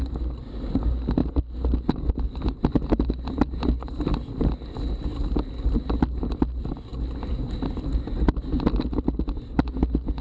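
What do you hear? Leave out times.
Mountain bike rolling down a rough forest trail: a constant low rumble and rattle with frequent sharp knocks as the bike jolts over roots and stones.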